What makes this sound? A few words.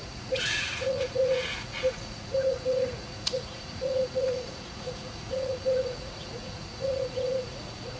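dove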